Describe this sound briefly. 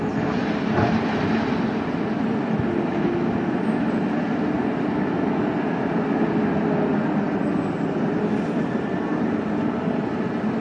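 Liebherr R 9350 mining excavator at work, its engine running steadily while it digs and swings.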